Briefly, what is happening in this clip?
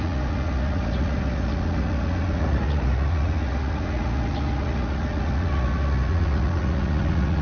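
TCM SD25Z6 wheel loader's Isuzu six-cylinder diesel engine runs steadily while its hydraulics lift the long boom and curl the bucket. The engine note dips briefly a few times.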